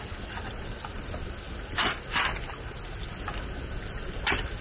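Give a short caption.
Irregular sharp knocks and clicks, some single and some in quick clusters.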